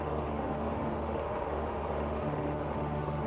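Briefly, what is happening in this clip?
Single-engine propeller airplane's piston engine running steadily at takeoff power through the takeoff roll and initial climb.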